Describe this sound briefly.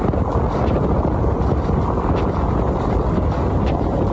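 Strong wind buffeting the microphone: a loud, steady rumbling noise with no clear pitch.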